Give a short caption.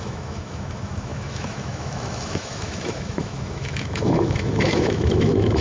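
Skateboard wheels rolling on asphalt.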